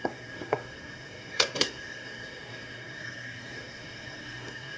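Stand mixer running on a low setting, a steady motor whine and hum, folding dry ingredients into batter. A few sharp glass clinks in the first two seconds, the loudest pair about one and a half seconds in.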